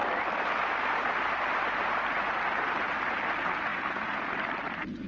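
Tennis stadium crowd applauding after a point, a dense even clapping that stops fairly abruptly about five seconds in.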